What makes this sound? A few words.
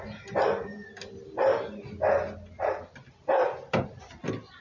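dog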